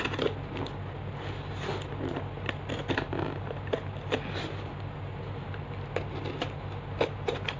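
Snap-off utility knife cutting through packing tape along a cardboard box, with short scrapes, taps and rustles as the box is handled and turned, and a sharper click near the end. A steady low hum sits underneath.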